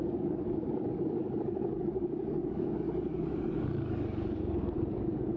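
Steady buzzing drone of the guangan, the hummer bow strung on a giant Balinese bebean kite, humming in the wind. A deeper rumble swells briefly in the middle.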